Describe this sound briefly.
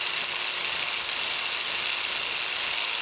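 Biax electric power scraper running steadily, its reciprocating blade scraping metal off the planer's cross slide.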